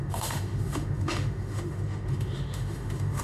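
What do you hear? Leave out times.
Close-up chewing: loud, irregular crunches of a raw carrot stick and of fried shrimp eaten with the shells on, over a steady low hum.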